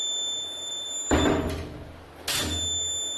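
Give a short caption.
Piezo buzzer of a homemade 9 V door alarm giving a steady high-pitched tone, triggered by the door opening and releasing a limit switch.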